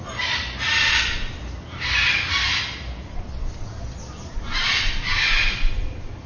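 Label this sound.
birds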